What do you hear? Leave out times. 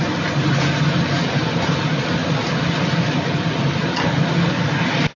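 Glass noodles stir-frying in a non-stick pan, a steady frying hiss over a constant low mechanical hum, with a few light knocks of the wooden spatula against the pan.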